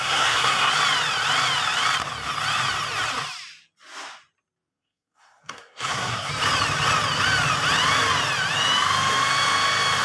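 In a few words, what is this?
electric drill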